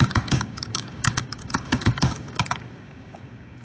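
Computer keyboard being typed on: a quick run of a dozen or so key strokes over the first three seconds or so, then stopping.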